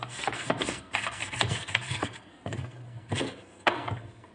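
Toothbrush scrubbing crusted grime off the plastic pulsator of a Samsung washing machine: rasping back-and-forth strokes, about two a second.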